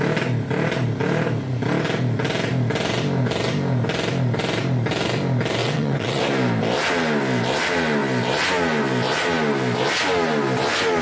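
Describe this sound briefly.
Race-tuned Honda GTR 150 motorcycle's single-cylinder four-stroke engine, fitted with an aftermarket racing exhaust, running at a steady speed on the stand.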